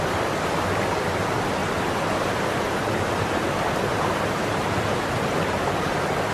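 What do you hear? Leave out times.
Steady rush of a waterfall and shallow river rapids: an even hiss of water with no distinct splashes.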